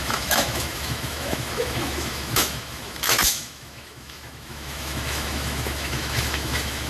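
Sharp metallic clicks and clacks of a Taurus T4 AR-15-pattern rifle being handled as its magazine is seated and the rifle made ready to fire. The loudest is a quick double clack about three seconds in.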